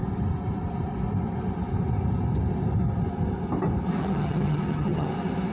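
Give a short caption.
Steam locomotive easing slowly up to its coaches.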